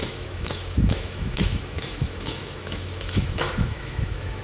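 Tarot cards being shuffled and handled for one more draw: a run of irregular light clicks and taps, about three or four a second.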